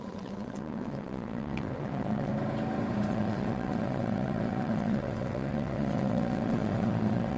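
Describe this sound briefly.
Mercedes-Benz Citaro Facelift city bus standing at a stop with its engine idling.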